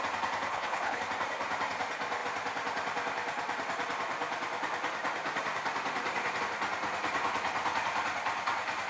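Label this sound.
motorcycle engine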